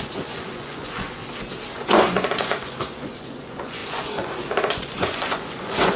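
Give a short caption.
Cardboard rustling and scraping as packing pieces and a smaller box are pulled out of a large cardboard shipping box.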